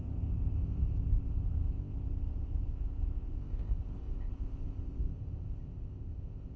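Car driving on a city road, heard from inside the cabin: a steady low rumble of engine and road noise that grows quieter over the last couple of seconds.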